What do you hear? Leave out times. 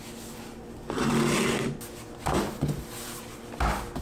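Hands working a ball of pizza dough: soft scattered pats and taps.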